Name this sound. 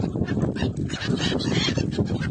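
gull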